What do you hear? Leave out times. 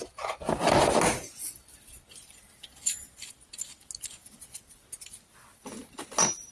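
Steel taps, dies and a die handle from a Pittsburgh 60-piece tap and die set clattering against their moulded plastic case as a die is set back into its slot and the handle lifted out.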